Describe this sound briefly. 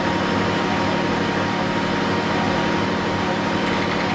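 A 1972 Weiler Matador SV metal lathe starts up and runs steadily, its motor and drive making a steady hum with several held tones as the chuck spins a steel bar.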